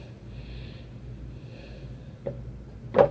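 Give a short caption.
Light knocks of a plastic cup on a wooden desk as a kitten paws at it.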